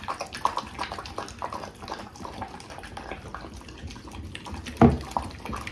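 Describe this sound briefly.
Two dogs lapping and slurping soup from bowls, a quick run of small wet licks and splashes.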